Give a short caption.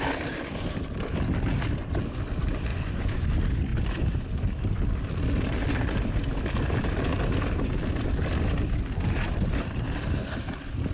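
Mountain bike riding down a dirt trail: wind buffeting the microphone over the rumble of the tyres, with frequent knocks and rattles from the bike over bumps.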